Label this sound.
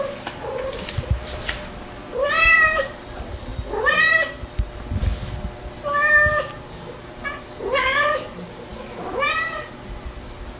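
kitten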